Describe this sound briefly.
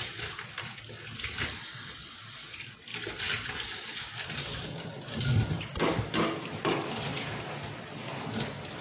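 Kitchen tap running into a sink while vegetables are rinsed under the stream, the splashing changing as hands move through the water. Frequent short knocks and clatters are heard throughout.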